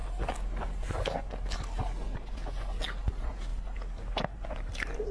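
Close-miked mouth sounds of a person biting and chewing a soft, custard-dipped pastry: irregular wet smacks and small clicks, several a second, over a steady low hum.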